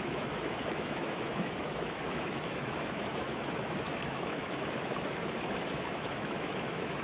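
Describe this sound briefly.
Shallow mountain river running over rocks and boulders: a steady rush and splash of water over small cascades.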